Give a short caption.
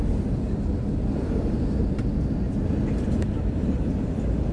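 Steady rumble of an Airbus A320's engines and airflow heard from inside the passenger cabin during the descent on approach to landing.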